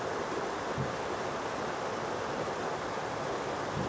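Steady rushing of a waterfall and river water.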